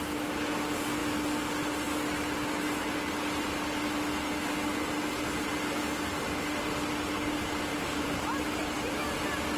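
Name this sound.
fire engine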